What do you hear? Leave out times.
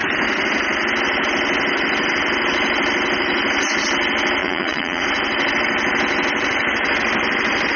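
Singer 2250 Tradition sewing machine stitching a round decorative stitch at a shortened stitch length: motor running and needle mechanism clattering in a fast, even rhythm.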